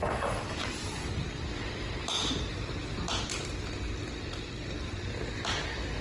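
Kitchen knife cutting a stick of butter on the counter and clinking against a glass measuring cup: a handful of sharp taps and clinks with a short ring, the loudest about two seconds in.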